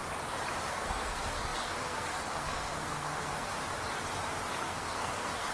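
A steady hum of many bees buzzing together, with no single loud event standing out.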